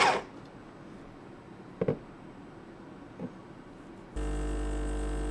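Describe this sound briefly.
Home espresso machine making a milk coffee.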